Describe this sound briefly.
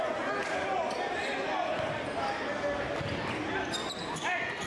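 A basketball being dribbled on a hardwood gym floor under the steady noise of a crowd shouting and chattering, all echoing in the hall, with scattered knocks of the ball throughout.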